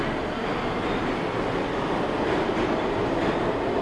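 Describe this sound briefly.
R142 subway train running through the tunnel toward the station without stopping, a loud steady rumble with faint clicks of wheels over rail joints.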